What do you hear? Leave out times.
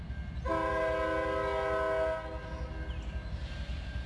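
Freight locomotive's multi-chime air horn sounding two blasts as the train approaches the crossing.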